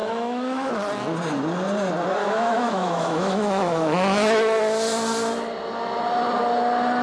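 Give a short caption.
Rally car engine at full throttle, its pitch climbing and dropping again and again through gear changes and throttle lifts.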